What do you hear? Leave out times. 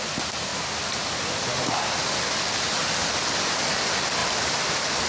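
Creek water rushing steadily, an even hiss that holds through.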